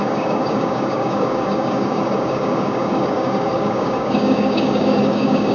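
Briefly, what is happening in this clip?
Monarch lathe running, with a boring bar taking a slow-feed finishing cut inside a steel pipe held in a steady rest: a steady mechanical hum with several steady whining tones.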